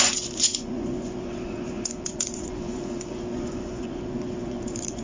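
Small plastic toy bangles handled, clicking and tapping lightly against each other and the fingers. There is a quick flurry of clicks at the start, a few more about two seconds in and a couple near the end.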